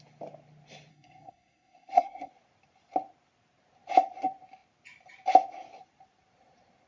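Kitchen knife slicing a peeled potato and striking a plastic cutting board: four sharp knocks, roughly a second apart, starting about two seconds in.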